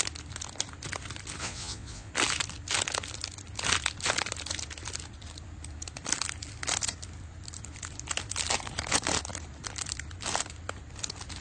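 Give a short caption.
Thin clear plastic packaging bags crinkling as mini foam squishy toys are handled and squeezed inside them, in irregular crackles.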